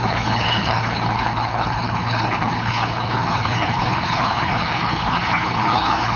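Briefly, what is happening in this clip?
Komatsu D20P bulldozer's diesel engine running steadily, a constant low hum with no change in pitch.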